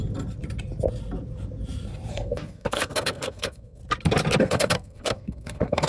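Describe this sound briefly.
Small hand ratchet clicking in quick runs as bolts on a gearbox mount are tightened.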